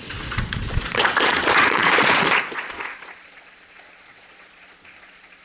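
Audience applauding, swelling and then dying away about three seconds in, leaving quiet room tone with a faint steady hum.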